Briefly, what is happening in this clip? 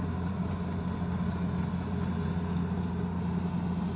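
Tata Hitachi crawler excavator's diesel engine running steadily while the machine travels on its tracks, a continuous low drone.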